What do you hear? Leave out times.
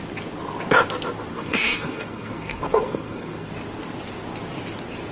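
Short, breathy bursts of air through the nose and mouth from a person stifling laughter while chewing food: a few quick snorts.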